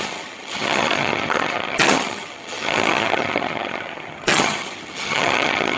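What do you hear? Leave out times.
Aerial fireworks (skyshots) firing shot after shot.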